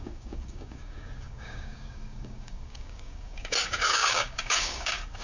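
Loose steel bolts being handled and rummaged in a small metal tin. Faint taps at first, then a loud clattering rattle of hardware about four seconds in, followed by a few sharp clinks.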